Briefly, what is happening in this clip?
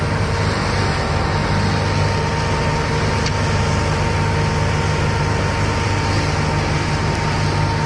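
IRUS Deltrak 2.5 remote-controlled tracked slope mower running steadily as it mulches tall grass, its engine and mulching head giving an even drone that holds the same speed throughout.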